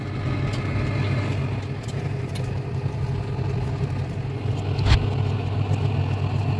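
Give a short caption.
Oven fan running with a steady low hum and a few sharp knocks of a baking tray against the oven.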